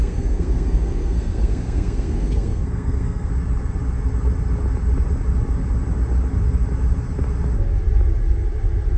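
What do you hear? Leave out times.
Steady low rumble of a car ferry's engines and hull vibration, heard inside a passenger cabin while the ship is underway.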